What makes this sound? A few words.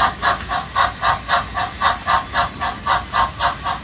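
model train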